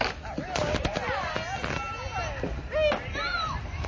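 Children's high voices calling and chattering, with a few sharp knocks cutting through: one just after the start, a couple around a second in, and the loudest about three seconds in.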